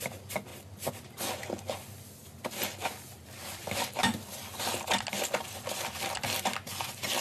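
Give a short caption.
Slime being squeezed and kneaded by hand.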